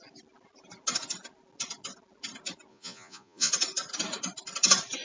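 Computer keyboard typing: a string of light key clicks, spaced out at first and coming faster from about three and a half seconds in, stopping just before the end.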